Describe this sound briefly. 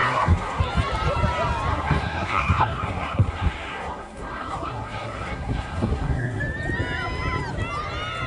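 Indistinct chatter of many spectators talking over one another, with no single voice standing out.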